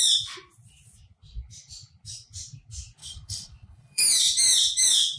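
Cockatiel giving loud screeching calls, two at the very start and a run of three about three and a half seconds in. Between them, faint rustling of wood shavings being poured from a plastic bag into a wooden nest box.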